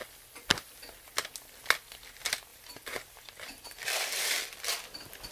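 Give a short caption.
Fried egg crackling in hot oil in a frying pan: scattered sharp pops and spits at uneven intervals.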